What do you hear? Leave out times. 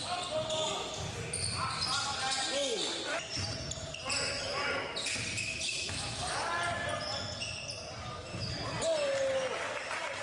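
Live basketball game sound in a gym: a ball being dribbled on a hardwood court, sneakers giving short squeaks, and players' and spectators' voices in the echoing hall.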